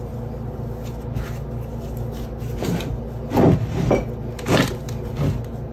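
Hands kneading and pressing a ball of shortcake dough on a wooden cutting board: quiet rubbing, then a handful of dull thumps against the board about three to five seconds in, over a steady low hum.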